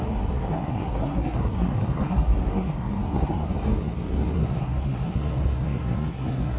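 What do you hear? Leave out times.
Munich U-Bahn Type C2 train running between stations, heard on board: a steady rumble of the running gear and wheels on rail.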